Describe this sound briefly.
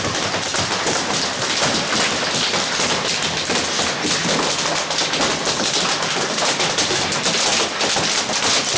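SSI Dual-Shear M70 two-shaft shredder tearing up a plastic boat shell: a dense, unbroken run of cracks and snaps as the hull breaks up between the rotary cutters, over the steady hum of the machine.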